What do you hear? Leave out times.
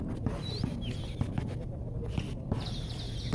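A basketball bouncing on an outdoor concrete court.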